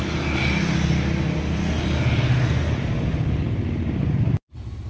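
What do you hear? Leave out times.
An engine running steadily with a low, even hum.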